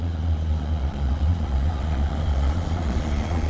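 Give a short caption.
Trams running on street track.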